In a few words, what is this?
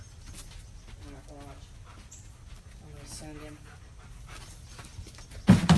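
dog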